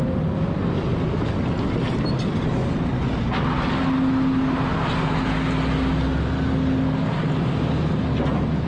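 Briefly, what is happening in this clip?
Hidromek excavator's diesel engine running steadily under hydraulic load as the arm and bucket work, its note firming up at times.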